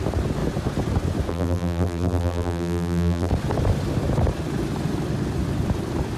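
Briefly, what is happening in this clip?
Boeing B-17 Flying Fortress's Wright R-1820 Cyclone nine-cylinder radial engines running at idle, a steady, loud, rough rumble with propeller wash.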